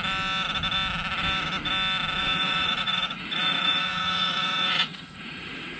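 Handheld metal-detecting pinpointer probe buzzing steadily as it is held in the dig hole, signalling metal close to its tip. The buzz falters briefly about two seconds in and stops about four and a half seconds in.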